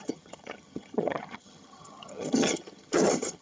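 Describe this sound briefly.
Close-miked eating of thick curry udon: wet chewing with many small mouth clicks, broken by several louder slurps of the noodles.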